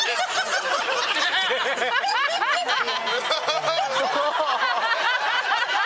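A large audience laughing, many voices at once.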